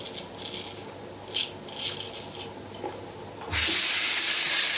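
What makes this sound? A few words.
water tap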